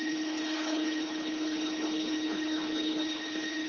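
ShopBot Desktop CNC router milling a wooden workpiece: the spindle and the dust-collection shop vacuum on its hose run together as a steady whine with a strong hum.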